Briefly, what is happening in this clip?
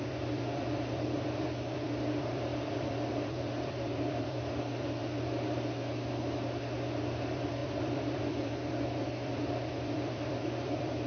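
Steady mechanical hum with a low drone and a rushing noise, unchanging throughout.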